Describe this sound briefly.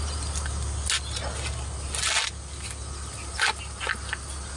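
Dry husk of a small corn ear rustling and crackling as it is peeled back by hand, in a dozen or so short, sharp crackles.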